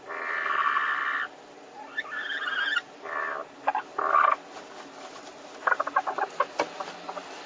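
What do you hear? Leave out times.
Two laying hens squabbling over one straw nest box: a string of short, repeated hen calls.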